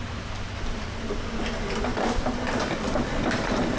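Loaded hydraulic table cart's casters rolling across the shop floor under an engine, transmission and subframe, a steady rumble with loose rattling and a sharp clank about two seconds in.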